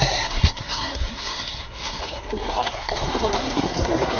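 Hooked bowfin thrashing and splashing at the water's surface close to the boat, over a steady low rumble, with a couple of sharp knocks about a second in and more splashing in the second half.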